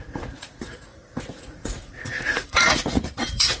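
Metal items being handled and moved, with light scattered clicks and then a loud clank about three seconds in, followed shortly by a sharp clink.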